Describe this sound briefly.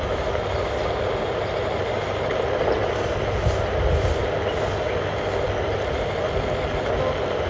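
Onewheel XR electric skateboard rolling over asphalt at a steady speed: a steady hum from its hub motor over tyre and road rumble.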